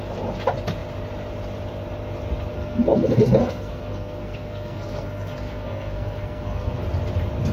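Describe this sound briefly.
Water running steadily through a hose during an aquarium water change, over a constant low hum.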